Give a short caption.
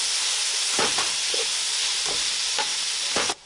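Ground beef and diced vegetables sizzling steadily in a frying pan, with occasional clicks.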